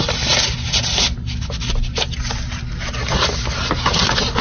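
Paper rustling as the pages and tucked-in paper flaps of a handmade junk journal are handled and turned, with a few sharper crackles a little after four seconds in.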